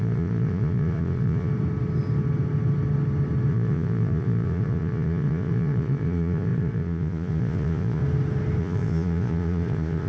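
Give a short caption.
Steady airliner cabin noise inside a Boeing 787-10: an even low rumble of engines and airflow with a constant mid-pitched hum above it.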